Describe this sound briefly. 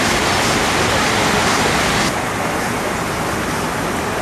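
Steady rushing of running water.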